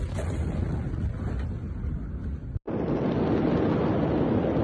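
Steady rushing noise with a low rumble in the aftermath of the Beirut port blast, much like wind buffeting the microphone. About three seconds in it breaks off for an instant and a louder, denser rush takes over.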